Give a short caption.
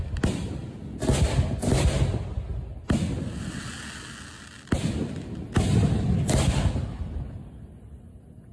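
Display firework shells fired from mortar racks at close range.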